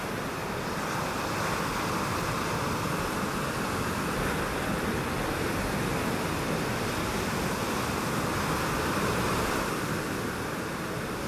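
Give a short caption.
Ocean surf.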